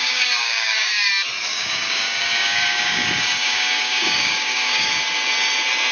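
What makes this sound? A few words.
rotary tool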